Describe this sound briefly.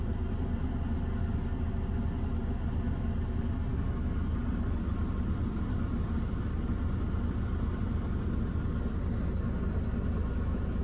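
Ravo 540 street sweeper running at a steady idle, heard inside the cab as a low drone.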